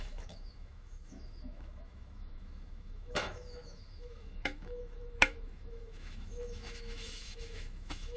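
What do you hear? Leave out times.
A hand trigger spray bottle squirts water in a couple of short hisses onto a wax-treated wooden axe handle, testing its waterproofing.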